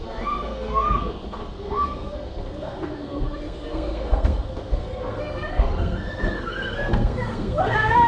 Essaouira, Baouakhir Mosquee, street life
Africa, Marocco, Essaouira, street